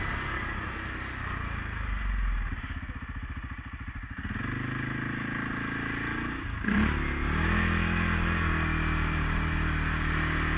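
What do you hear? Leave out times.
CFMOTO CForce 500S ATV's single-cylinder engine running under way.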